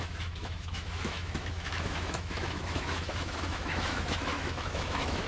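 Wind rumbling on the microphone, with the fabric walls of a pop-up ice-fishing shelter rustling and crackling as a man pushes about inside it.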